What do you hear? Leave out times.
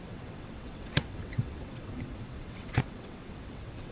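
Clear plastic photocard sleeves clicking against each other as cards are moved through a small stack.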